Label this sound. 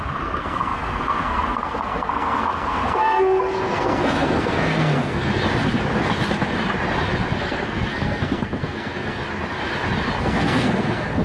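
passenger train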